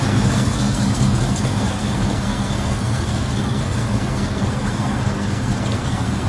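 Classic muscle-car engines idling with a steady low rumble.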